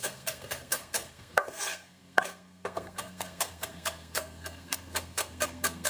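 Chef's knife chopping flat-leaf parsley on a wooden cutting board: quick, even knocks of the blade on the board, about four to five a second, with a brief pause a little after one and a half seconds in.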